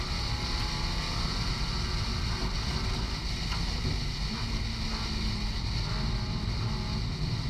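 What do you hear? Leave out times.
S1600 rallycross car's 1.6-litre engine racing flat out, heard onboard. The engine pitch climbs and drops again and again through gear changes and corners, over steady tyre and wind noise.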